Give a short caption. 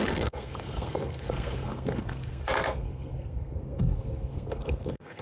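Water being poured into a cooking pot of rice and lentils for khichuri, splashing and trickling.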